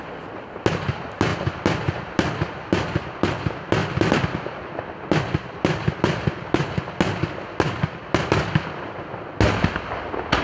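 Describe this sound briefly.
Daytime fireworks display.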